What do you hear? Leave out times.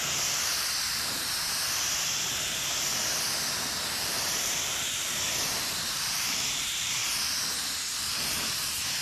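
Gravity-feed spray gun hissing with compressed air as it lays on a coat of primer.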